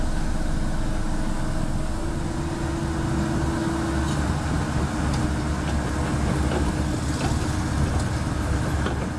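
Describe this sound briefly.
Komatsu D31P crawler dozer's diesel engine running steadily under load as it works the soil, with occasional clanks from the tracks and blade.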